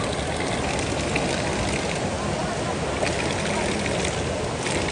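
Fast mountain river rushing over stones: a steady, even rush of water.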